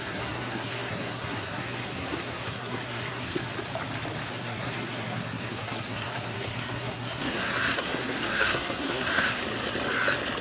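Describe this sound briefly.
Steady trickling water in a swimming pool, with a duck splashing as it bathes.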